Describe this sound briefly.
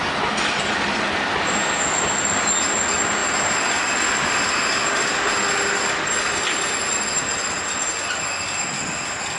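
Passenger coaches rolling past close by, a steady rumble and rattle of wheels on rails.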